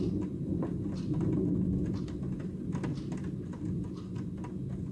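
Scattered raindrops ticking irregularly on nearby surfaces, several small clicks a second, over a low steady rumble.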